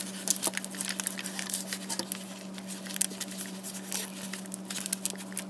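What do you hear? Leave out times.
Aluminium foil crinkling and crackling as fingers wrap and pinch it tightly around a small object, a continuous run of quick, irregular crackles over a steady low hum.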